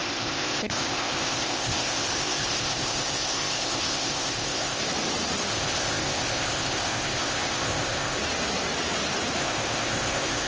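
Shallow whitewater rushing steadily down a long, smooth natural rock slide.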